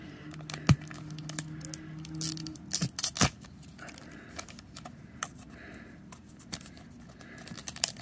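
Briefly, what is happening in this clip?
Foil trading-card booster pack being torn open by hand and crinkled as the cards are slid out.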